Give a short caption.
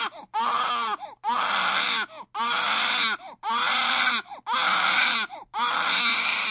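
Baby crying hard.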